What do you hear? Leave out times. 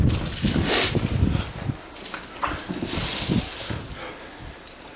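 Scattered clicks and clinks of via ferrata carabiners against the steel cable and iron rungs.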